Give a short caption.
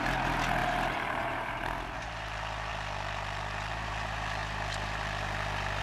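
Fendt tractor diesel engines running under load while pulling cultivators through a field. It is a steady engine drone whose note and loudness change abruptly several times as one clip gives way to the next.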